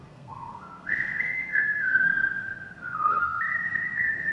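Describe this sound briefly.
A man whistling a tune: phrases of held notes that step downward, each phrase beginning with an upward slide.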